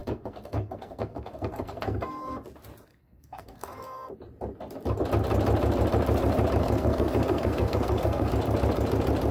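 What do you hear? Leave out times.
Computerized sewing machine stitching Velcro tape onto fabric with a rapid, even needle rhythm. It runs in several goes.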